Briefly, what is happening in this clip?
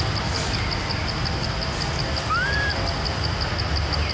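Outdoor forest ambience.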